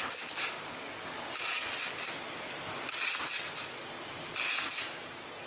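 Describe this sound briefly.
A chef's knife slicing through a lemongrass stalk on a wooden cutting board.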